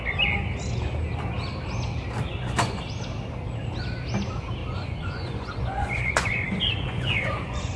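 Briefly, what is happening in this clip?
Hens in a backyard coop calling in short high bursts, in three bouts.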